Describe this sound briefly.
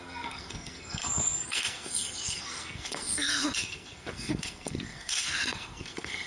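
Metal kick scooter clattering on concrete.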